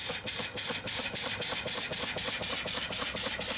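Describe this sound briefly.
A homebuilt vertical live steam engine being shifted into reverse while under steam.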